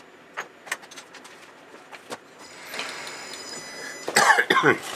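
A person coughing and clearing their throat about four seconds in, the loudest sound here, after a few faint clicks and a rising hiss.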